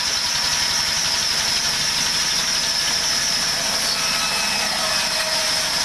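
Large band saw mill running steadily while a wooden plank is fed through the blade: a constant machine drone with a steady high-pitched whine on top.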